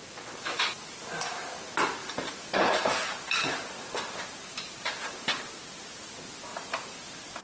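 Irregular clicks, taps and clatter of tools and parts being handled while working on a motorcycle, with two sharper knocks about one and a half and two and a half seconds in.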